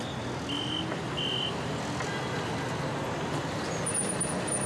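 City street traffic: a steady wash of passing cars and scooters, with two short high-pitched beeps about a second in.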